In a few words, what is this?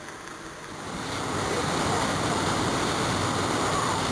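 boat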